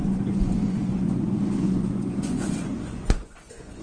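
Countertop blender motor running steadily with a low hum, then a sharp click about three seconds in, after which the motor sound is gone.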